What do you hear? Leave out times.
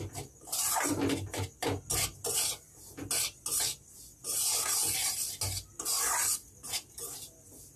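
Flat metal spatula scraping and turning semolina against the bottom of a metal kadai, a dry rasping scrape repeated in irregular strokes. The semolina is being roasted in ghee until reddish, stirred constantly so it does not stick to the bottom.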